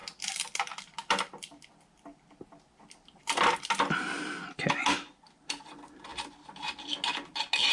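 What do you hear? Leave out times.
Small screwdriver clicking on screws and a metal CPU heatsink with copper heat pipes clinking and scraping as it is worked loose and lifted off a computer logic board. Scattered light clicks and scrapes.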